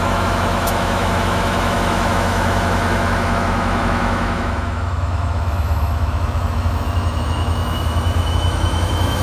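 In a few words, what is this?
diesel locomotive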